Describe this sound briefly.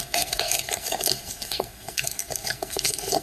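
Small rotary tool with an abrasive grinding stone, its motor running with a steady whine while the stone grinds rust off a metal belt buckle.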